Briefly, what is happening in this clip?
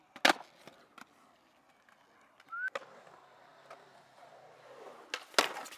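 Skateboard on concrete: sharp board clacks from pops and landings.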